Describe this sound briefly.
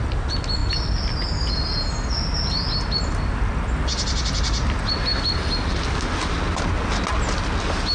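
Small birds chirping over and over in short high trills, over a steady low outdoor rumble.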